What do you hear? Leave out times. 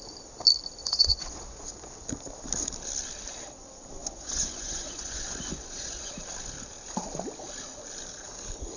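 Steady, high-pitched chorus of insects.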